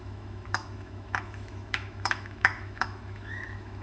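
Hot foaming butter crackling in a frying pan as tomato paste is added, with irregular sharp pops a few times a second over a steady low hum.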